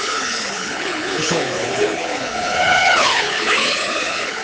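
Several 1/8-scale nitro RC cars' small two-stroke glow engines whining at high revs, their pitches rising and falling as they accelerate and brake. About three seconds in, one car passes close, its pitch sweeping up and then dropping sharply.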